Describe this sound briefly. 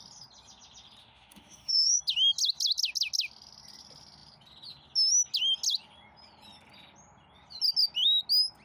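Yellow-fronted canary (green singer) singing.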